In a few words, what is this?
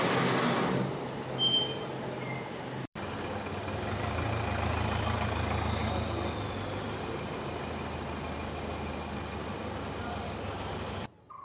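borewell rig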